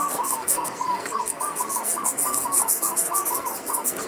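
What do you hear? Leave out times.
Common starling nestlings begging inside a wooden nest box: a continuous high, fast rasping chorus.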